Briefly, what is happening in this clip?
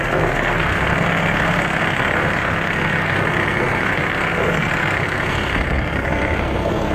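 John Deere 3036EN compact tractor's diesel engine running steadily while pulling a cultivator through the soil.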